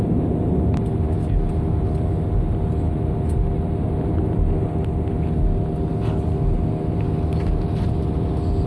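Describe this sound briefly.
Turboprop airliner's engines and propellers running steadily, heard from inside the passenger cabin while the aircraft rolls on the ground after landing: a loud, even drone with several steady tones over a low rumble.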